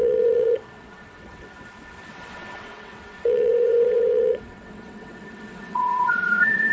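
Telephone network tones: a steady ringback-style tone sounds twice for about a second each, a few seconds apart. Near the end come three short rising notes, the special information tone that precedes a 'number not in service' intercept message. Under them is a faint hiss of surf.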